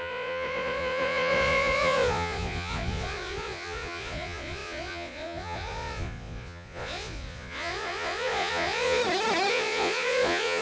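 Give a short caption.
Small two-stroke glow-fuel engine of a BSD 1/10 nitro 4WD monster truck revving as the truck drives.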